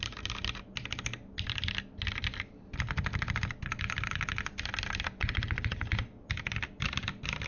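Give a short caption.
Typing on a KFE custom keyboard with NovelKeys Cream linear switches lubed with 205g0, a polycarbonate plate and GMK keycaps: a fast, steady run of keystrokes.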